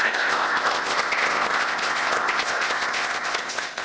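A group of men applauding together, many hand claps at once, tapering off near the end.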